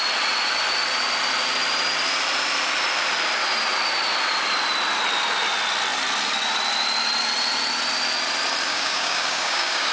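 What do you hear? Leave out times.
International Harvester inline diesel engine, out of its tractor, running with its speed slowly rising and falling several times.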